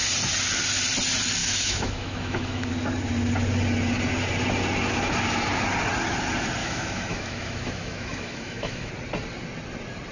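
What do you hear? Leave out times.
C58 steam locomotive pulling away: two long, loud blasts of steam hissing from around its cylinders.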